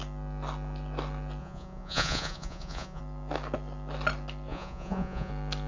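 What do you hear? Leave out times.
An air conditioner hums steadily throughout. Over it come close-up chewing and crunching of fried fish and rice.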